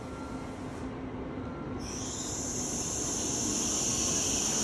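N700-series Shinkansen bullet train running in alongside the platform, its rumble growing steadily louder. About two seconds in, a strong high-pitched hiss or squeal sets in and keeps building as the carriages pass.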